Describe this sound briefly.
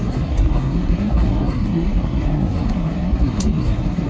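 Steady low rumble inside the cabin of an Airbus A321 taxiing on the ground, its jet engines at taxi idle.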